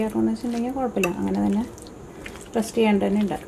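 A woman talking while a metal fork stirs marinated chicken pieces in a glass dish, with a couple of sharp clinks of fork against glass.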